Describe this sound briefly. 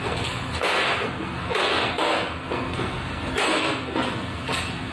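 Sharp clacks and knocks from a ceiling tube-light fixture being pushed and fitted by hand.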